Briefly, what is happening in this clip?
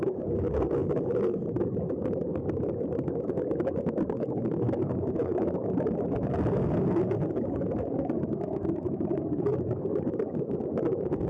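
Steady muffled underwater rumble heard through a submerged camera, with air bubbles from the sea-walk diving helmets ticking and crackling over it.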